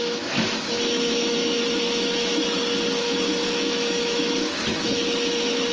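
An electric motor running steadily with a constant whine, briefly faltering about half a second in and again near the end.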